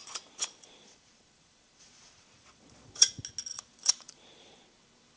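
Sharp metallic clicks and clinks from a Speedflow hose fitting being fitted together and tightened onto a boost line: a few near the start, a quick cluster about three seconds in, and a single one about a second later.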